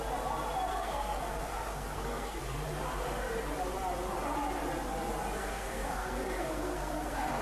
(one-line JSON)
{"title": "thanjavur speeches - tamil nadu, india", "description": "recorded in my hotel room - there were numerous political campaigns going on simultaneously in the town - the sound scape was fantastic!\nrecorded november 2007", "latitude": "10.79", "longitude": "79.14", "altitude": "56", "timezone": "Europe/Berlin"}